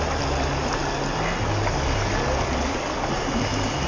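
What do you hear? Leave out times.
Steady rush of river water flowing past a wading angler in shallow, rippling current.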